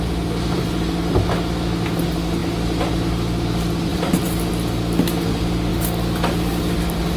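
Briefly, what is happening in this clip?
Steady low machine hum, like a motor or engine running at a constant speed, with scattered light clicks and ticks over it.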